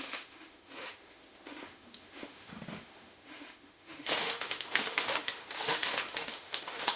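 Crunchy chewing of tortilla chips, with scattered sharp crunches and mouth clicks. About four seconds in, a plastic tortilla chip bag starts crinkling and rustling as a hand digs into it.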